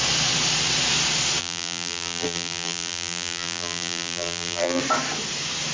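Chicken, sausages and cabbage sizzling steadily on a Stone-Ware electric griddle grill, the meat just splashed with soy sauce.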